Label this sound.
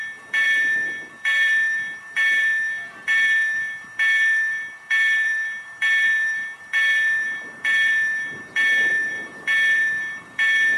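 crossing bell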